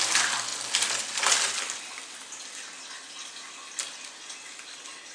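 Hot cooking water poured from a pot through a metal colander into a sink: loud splashing for about two seconds that then eases to a trickle as the leaves drain. A single light knock about three and a half seconds in.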